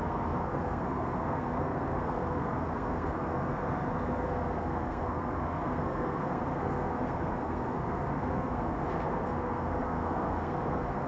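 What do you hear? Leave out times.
Steady jet cabin noise in flight on an Airbus A321-211, heard from a seat over the wing: the CFM56 turbofan engines and rushing airflow make a continuous low rumble with a faint steady hum, unchanging throughout.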